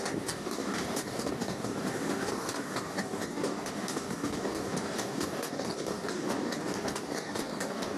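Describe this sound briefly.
Steam-hauled train running at speed, heard from an open carriage window: wheels clattering steadily over the rail joints, with the locomotive, GWR 4200-class 2-8-0 tank engine 4270, working ahead under steam.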